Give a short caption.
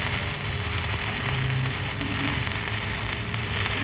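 Stick (SMAW) welding arc from a 309 stainless electrode on carbon steel plate, crackling steadily without a break as a fill pass is run at about 80 amps.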